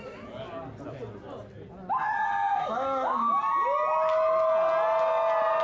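Audience chatter, then about two seconds in the crowd breaks into loud cheering and long whoops, with some clapping.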